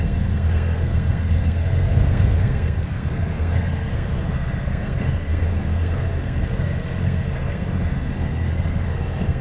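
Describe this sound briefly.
Vehicle engine and road rumble heard from inside the cab while driving over rough ground.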